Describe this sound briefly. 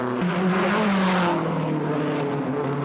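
Rally cars driving past on a tarmac stage, engines revving hard and rising and falling in pitch through gear changes.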